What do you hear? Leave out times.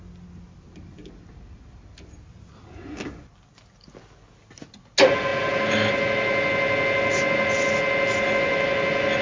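Light clicks as an aluminium wheel hub is set into a metal lathe's chuck.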